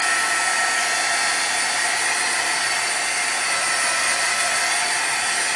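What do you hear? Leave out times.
Handheld craft heat tool blowing steadily to dry wet watercolor paint: an even rushing whir with a faint steady whine.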